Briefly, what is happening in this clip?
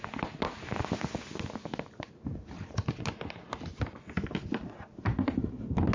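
Water-damaged magazine pages being turned and handled.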